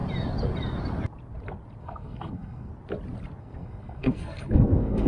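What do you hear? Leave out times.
Light chop lapping and splashing against a plastic kayak hull.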